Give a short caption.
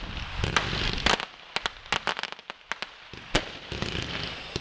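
Fireworks display: a dense run of bangs from bursting shells and rapid crackling.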